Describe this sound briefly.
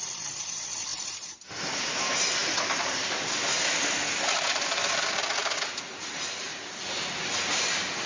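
Carton sealing machines running as cartons pass over the roller conveyor.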